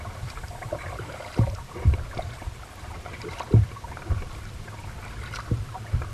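Kayak being paddled with a double-bladed paddle: a dull thump at each stroke, coming in pairs about every two seconds, over a steady low rumble.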